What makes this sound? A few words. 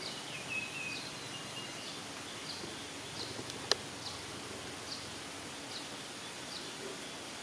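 ambience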